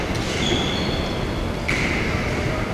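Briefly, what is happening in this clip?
Badminton rally.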